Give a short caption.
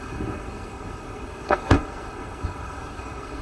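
Carbon arrow striking the target close by.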